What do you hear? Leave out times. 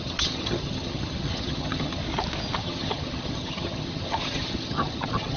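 Outdoor ambience.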